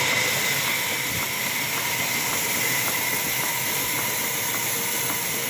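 Large sawmill band saw running and cutting through a green log: a loud, steady hiss with a faint tick repeating about twice a second.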